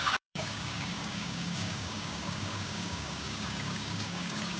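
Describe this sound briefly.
Water trickling and sloshing as raw shrimp are rinsed by hand in a stainless steel bowl.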